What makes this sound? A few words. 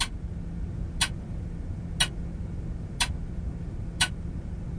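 clock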